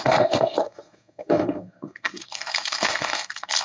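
Trading-card packs and cardboard being handled: crinkling of foil pack wrappers and rustling of cards and a box insert, in irregular short rustles with a brief pause about a second in.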